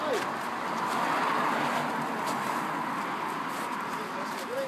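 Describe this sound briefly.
Footsteps on a wet, slushy road with faint voices in the background.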